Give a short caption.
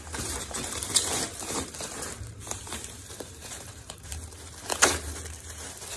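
Plastic packaging crinkling and rustling as a shirt is pulled out of its bag.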